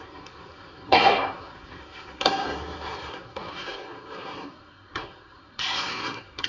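Metal cookware clangs with a ringing strike about a second in, and a second knock follows a second later. Then a metal spatula stirs rice through boiling stock in a large aluminium pot, in repeated scraping, sloshing strokes against the pot.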